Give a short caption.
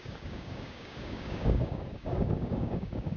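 Strong, gusty wind blowing across the camera's microphone, rising and falling in uneven blasts.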